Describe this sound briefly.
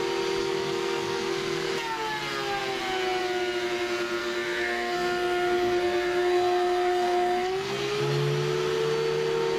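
Belmash 2200 three-knife thickness planer running with its chip extractor.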